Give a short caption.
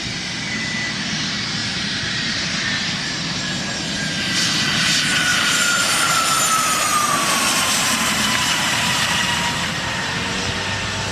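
Learjet 25's twin turbojet engines at takeoff power, a loud jet whine that falls steadily in pitch as the aircraft passes.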